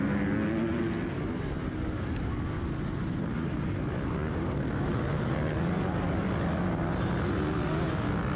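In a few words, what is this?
dirt bike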